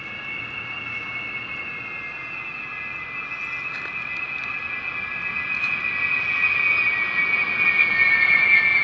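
B-52H Stratofortress's eight TF33 turbofan engines whining on landing approach. The high whine grows louder and drops slightly in pitch as the bomber comes closer.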